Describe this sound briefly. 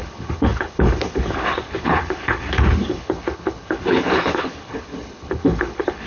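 Irregular clinks, taps and knocks of a finned moped cylinder head being handled and fitted over the cylinder studs onto the engine.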